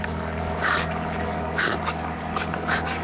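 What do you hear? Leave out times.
Dogs swimming in a river: water sloshing and dribbling with scattered small splashes as they paddle.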